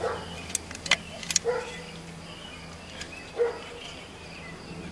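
Light plastic clicks from handling a fog light switch and its wiring plug, three sharp clicks in quick succession about a second in, over a faint steady low hum.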